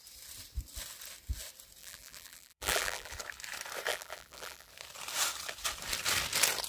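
Thin plastic bag crinkling and rustling in the hands as salt is poured out of it, mostly from about two and a half seconds in.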